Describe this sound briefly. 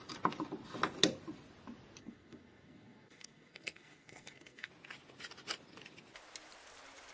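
Small metal clicks, ticks and clinks of hand work on a bicycle: a hex key working the front derailleur's bolt while cables and parts are handled.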